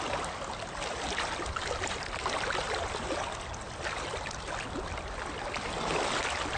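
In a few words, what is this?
water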